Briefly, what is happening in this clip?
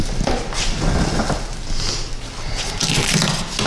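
Clear plastic wrapping rustling and crinkling in a continuous irregular crackle as it is pulled off and pushed around a carpeted storage box.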